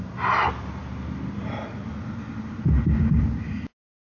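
A man's sharp, forceful breath with the effort of a kettlebell press, a fainter breath about a second later, then a few low thuds near the end before the sound cuts off suddenly.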